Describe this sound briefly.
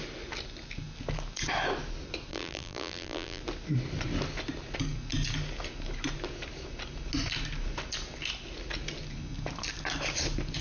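A person chewing a mouthful of sweet vermicelli (seviyan), with a metal spoon clinking and scraping against a glass bowl now and then.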